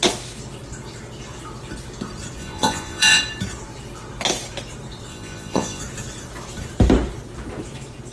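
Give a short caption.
Kitchen handling sounds: a white ceramic bowl set down on the counter and a metal fork knocking and clinking against it, as scattered separate knocks with a few ringing clinks.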